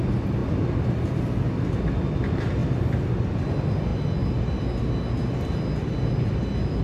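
Steady background noise of a large indoor mall atrium: an even, low hum with no distinct events.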